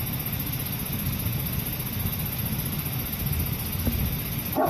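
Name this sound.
dog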